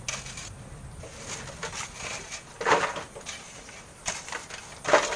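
Steel shovels scraping and digging into coarse sand and gravel, several separate scrapes, the loudest about three seconds in and near the end.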